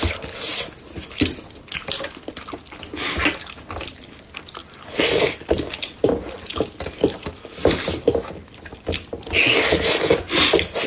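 Close-up wet eating sounds: lip smacks, chewing and finger-sucking as soft finger-millet dhido and soupy greens are eaten by hand, in a string of short wet clicks and smacks, with a longer sucking sound about nine seconds in.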